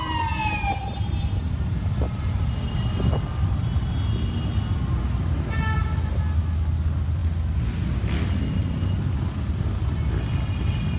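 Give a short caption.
Many Harley-Davidson V-twin motorcycles riding past in a parade, a steady deep rumble.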